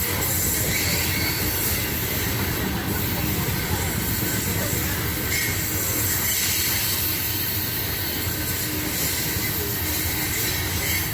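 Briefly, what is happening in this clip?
Loaded coal hopper cars of a long freight train rolling past, their steel wheels rumbling steadily on the rails.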